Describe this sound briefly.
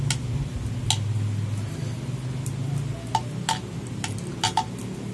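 Scattered small plastic clicks and taps as a cordless phone's power adapter and its cable plug are handled and fitted together.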